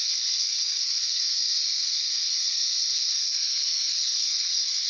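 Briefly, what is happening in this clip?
Recorded steam sounds from a model GWR 28xx 2-8-0 locomotive's sound decoder, played through a small speaker in the tender: a steady simmering hiss.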